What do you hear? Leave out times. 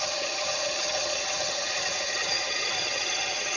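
Variable-speed belt grinder with a new 120-grit belt grinding the cutting edge on a 1095 steel knife blade. A steady hiss with several high whining tones over it, even throughout.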